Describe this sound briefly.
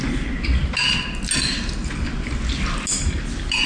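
Metal fork clinking and scraping on a ceramic dinner plate while picking up food.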